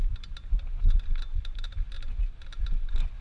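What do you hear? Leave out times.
Loud steady low rumble with a constant patter of small clicks and rattles: the wind and mount noise of a GoPro camera carried along while moving.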